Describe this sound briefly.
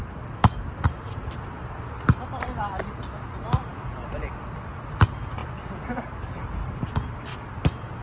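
Volleyball hit back and forth in a pepper drill.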